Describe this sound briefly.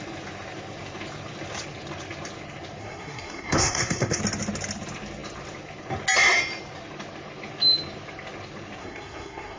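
Metal pot lid and utensil clinking against a stainless steel cooking pot: a few light clinks.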